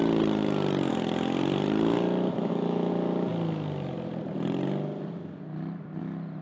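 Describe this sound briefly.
Modified garden tractor engine at high revs pulling the weight sled.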